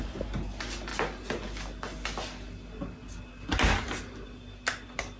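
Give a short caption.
Dishwasher being loaded and started: clicks and knocks from the detergent tablet going into the dispenser and the door being shut, a few small clicks from the control panel buttons.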